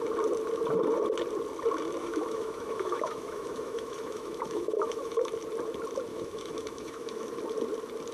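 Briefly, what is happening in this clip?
Muffled underwater water noise picked up by a submerged action camera: a steady dull wash with scattered small clicks and knocks.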